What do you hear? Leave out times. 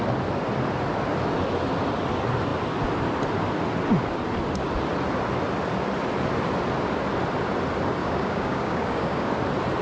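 Fast mountain-stream rapids rushing steadily, a dense hiss of white water.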